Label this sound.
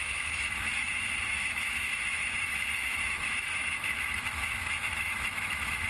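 wind noise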